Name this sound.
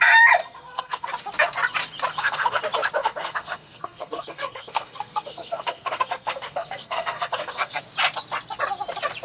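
rooster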